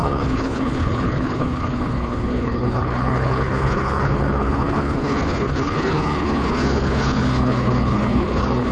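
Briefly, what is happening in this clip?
Honda XR250 Tornado's single-cylinder four-stroke engine heard onboard at racing speed, the engine note climbing as it accelerates through the gears and dropping as it slows for corners, again and again, over steady wind rush.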